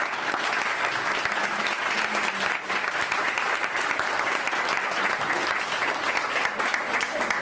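A room of people applauding: steady, dense hand-clapping that dies away about a second before the end.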